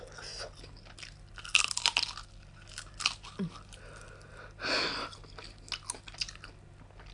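Mouth chewing and biting into giant black tiger prawn meat, with crisp crunches and wet chewing clicks; the loudest crunches come a little under one and a half seconds in and again about three seconds in.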